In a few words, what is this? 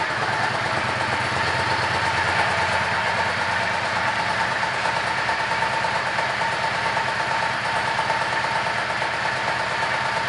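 motorcycle engine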